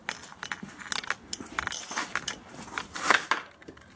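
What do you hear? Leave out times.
German wirehaired pointer puppy biting and chewing on a training lure: irregular crackling and crunching clicks.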